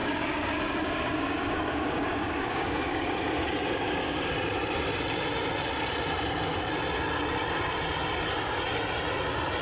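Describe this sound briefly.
Military transport plane's turboprop engines running steadily: a loud, continuous sound with many slowly wavering tones.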